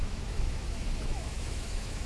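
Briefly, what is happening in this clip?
Traffic on rain-soaked city streets: a steady hiss of tyres on wet pavement and falling rain over a low rumble of engines.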